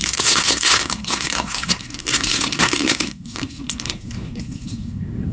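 Foil wrapper of a 2008 Upper Deck football card pack being torn open and crinkled by hand. The crackling dies down about three seconds in, leaving a few light ticks as the cards come out.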